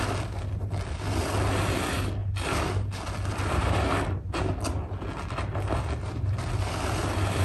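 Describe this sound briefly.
A soaked scrub sponge squeezed and kneaded by hand in a tub of soapy water: wet squelching and sloshing of suds in irregular bursts.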